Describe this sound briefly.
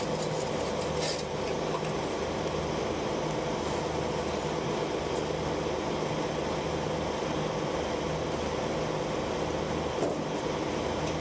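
Caterpillar 374 excavator's Cat C15 ACERT six-cylinder diesel running steadily with a low pulsing throb, with a couple of faint clicks.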